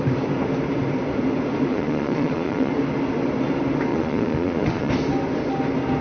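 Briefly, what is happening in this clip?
A loud, steady rumbling machine-like noise runs throughout.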